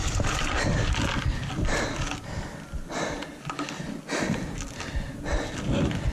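Heavy, quick breathing of a cyclist out of breath on a steep uphill climb, one breath coming about every half second to second.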